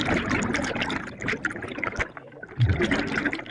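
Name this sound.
scuba bubbles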